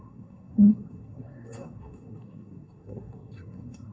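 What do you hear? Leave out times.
Close-miked chewing of adobong pusit (squid stewed in its ink) and rice, eaten by hand, with a few small wet mouth clicks.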